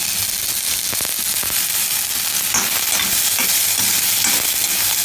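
Chopped onions, green chillies and garlic sizzling in oil in a stainless steel kadai, with a steady hiss, while a slotted steel spoon scrapes and clicks against the pan as the mix is stirred.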